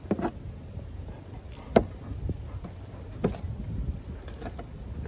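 Damascus hunting knife cutting through small raw chickens on a plastic table, with a few short, sharp clicks and cracks, the sharpest about one and a half seconds in.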